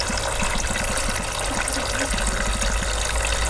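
Water running steadily from the faucet spout of a small pet drinking fountain, splashing into its plastic basin.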